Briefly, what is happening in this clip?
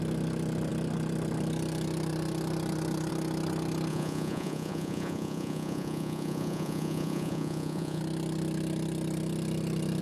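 A faint, steady high-pitched insect drone with soft chirps.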